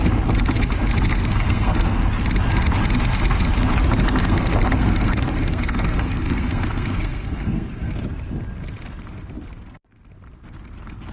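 Mountain bike riding down a dirt singletrack: wind buffeting the microphone, with tyre and frame rattle over the rough trail, loud for about eight seconds and then quieter. A brief drop-out near the end, after which the riding noise resumes more softly.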